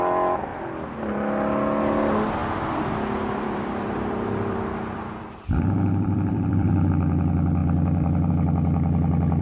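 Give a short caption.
Ford Mustang Shelby GT350's V8.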